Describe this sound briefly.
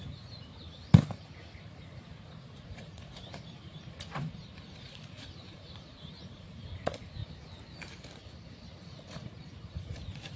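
Scattered sharp snaps and knocks from a wood fire in a brick-and-stone hearth as its sticks are tended.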